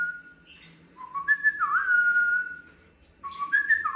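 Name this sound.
cockatiel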